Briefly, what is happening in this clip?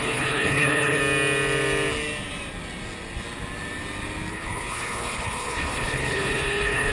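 Small moped scooter engine running under way, its pitch climbing as the throttle opens and falling off again several times through the bends, over steady wind noise on the microphone.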